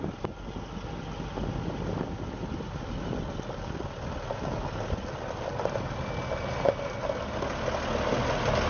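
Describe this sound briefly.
2000 International 4900 propane truck's DT466E 7.6-litre inline-six diesel running as the truck is driven around.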